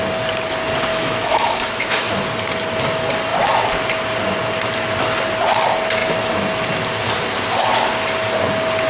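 Automatic three-side-seal paste packing machine for peanut butter sachets running. It gives a steady whine and a burst of mechanical noise with clicks that repeats about every two seconds, one cycle after another.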